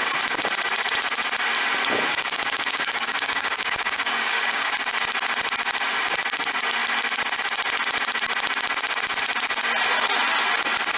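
Small hammer of about 2 ounces tapping the end of a 1/8-inch brass pin over an anvil, peening it over in quick, even, light strikes. The light taps are flattening the metal only slowly.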